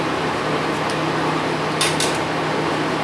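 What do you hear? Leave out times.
A steady low hum in the background, broken by about five brief clicks and scrapes as two electrolytic capacitors are handled and soldered together at the bench.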